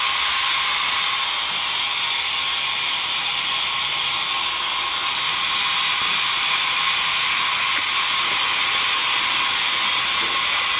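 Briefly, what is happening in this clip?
Steady hiss of steam escaping from Rogers-built steam locomotive No. 3 standing under steam.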